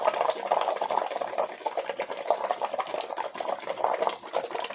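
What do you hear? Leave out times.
Air blown through a straw into a cup of dish-soap water, a fast crackling bubbling as foam builds up. It comes in three long blows.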